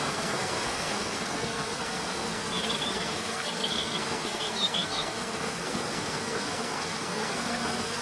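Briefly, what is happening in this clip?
Waterfall rushing steadily under a constant high insect buzz.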